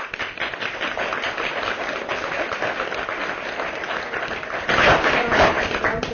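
Audience applauding: a dense crowd of hand claps that starts suddenly and grows louder near the end.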